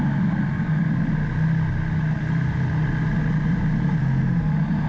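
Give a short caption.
Motorcycle engine running steadily at low riding speed, with only slight rises and falls in its pitch.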